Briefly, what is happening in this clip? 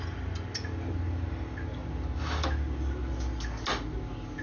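A metal knife scraping across a ceramic plate and the crumbly biscuit base of a cheesecake, with two sharp clinks of cutlery on the plate.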